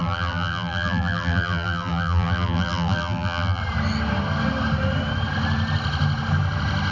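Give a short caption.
Police vehicle sirens switching between a slow rising-and-falling wail and a fast yelp, over a steady low rumble.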